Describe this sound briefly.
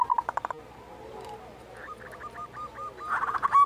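Zebra dove (perkutut) giving its 'kerot' call: rapid rattling, staccato cooing phrases.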